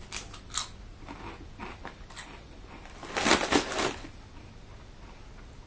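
Crunching of a ridged potato crisp being bitten and chewed, with a few sharp crunches near the start and a louder burst of crunching about three and a half seconds in.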